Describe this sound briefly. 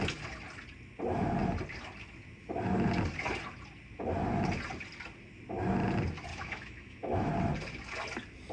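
Avanti top-load washing machine agitating a load in water.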